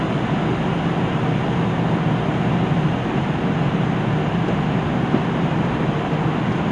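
KiHa 75 diesel railcar's engine idling steadily while the train stands at a station, heard from inside the passenger cabin.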